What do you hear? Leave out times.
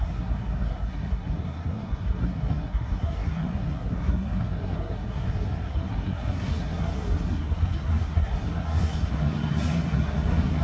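Diesel locomotives of a heavy freight train running, a steady low rumble that slowly grows louder as the train comes closer.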